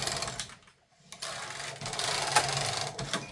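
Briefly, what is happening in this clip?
Carriage of a Brother KH-230 knitting machine pushed back and forth across the needle bed, knitting row after row.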